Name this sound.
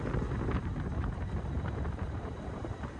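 wind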